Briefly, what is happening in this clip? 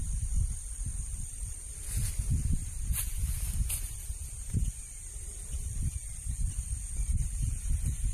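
Outdoor wind ambience.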